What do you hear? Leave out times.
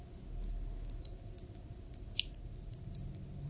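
Glass dropper bottle of serum being handled: a scatter of small sharp clicks and glassy taps.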